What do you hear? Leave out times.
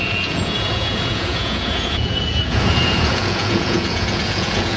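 Busy street traffic heard from a moving bus: the bus engine drones low and steady while vehicle horns toot again and again.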